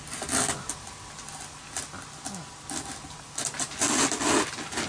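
A cat scuffling against a cardboard box: scattered scrapes and rustles of paws and body on cardboard, with the longest and loudest a little after four seconds in.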